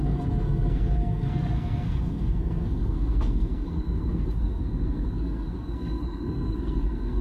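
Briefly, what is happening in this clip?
Stadler Variobahn tram running along its track, heard from inside the driver's cab.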